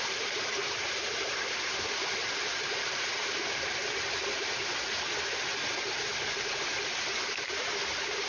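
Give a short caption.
Steady rush of a waterfall and its creek, an even noise of falling water with no breaks.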